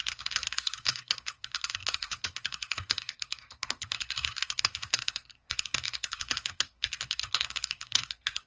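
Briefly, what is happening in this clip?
Continuous fast typing on a mechanical keyboard fitted with stock Kiwi switches, a TOFU60 aluminium case with a brass plate and foam inside, and GMK Delta keycaps.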